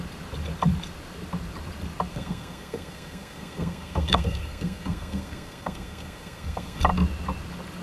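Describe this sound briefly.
Small waves lapping and knocking against a kayak's hull as it rocks on the chop, a low uneven rumble, with scattered sharp clicks and taps.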